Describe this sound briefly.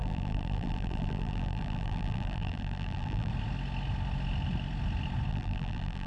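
Mini excavator's diesel engine running steadily as its boom pulls a cable through an old buried water line.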